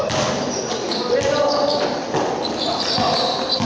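A basketball bouncing on a hard court floor, about five irregularly spaced thuds, with voices calling in the background.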